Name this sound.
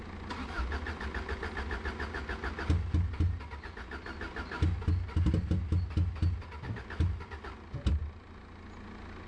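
car engine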